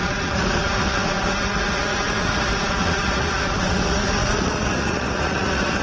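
Yuneec Typhoon H hexacopter's motors and propellers running in flight: a steady, many-toned buzz over a rough rumble, its pitch shifting slightly about four to five seconds in.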